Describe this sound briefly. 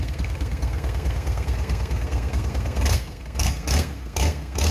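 Mitsubishi 4D33 four-cylinder diesel engine idling steadily with an even firing beat.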